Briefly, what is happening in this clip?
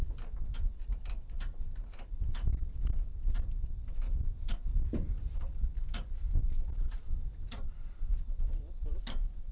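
A diesel engine running steadily.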